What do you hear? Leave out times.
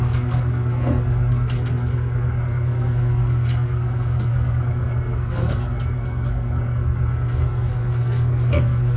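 Steady low machine hum with a few pitched overtones, over scattered clicks and knocks of a sheet-metal air handler housing being handled.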